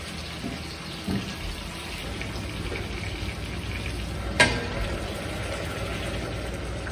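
Halved plum tomatoes and garlic sizzling face down in olive oil in a frying pan, a steady hiss. About halfway through, a lid is set on the pan with a sharp clank.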